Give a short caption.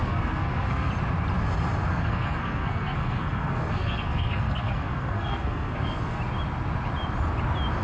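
Loaded coal train's hopper cars rolling away over the rails: a steady rumble of steel wheels on track.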